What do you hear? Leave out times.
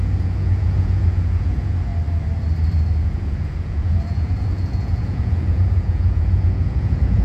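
Volvo B8RLE bus's diesel engine and ZF Ecolife automatic transmission heard from inside the passenger cabin while the bus is under way: a loud, steady low rumble that swells and eases a little as it drives.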